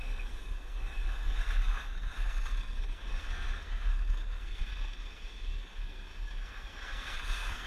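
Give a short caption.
Wind buffeting the microphone of a body-worn action camera as a skier glides downhill.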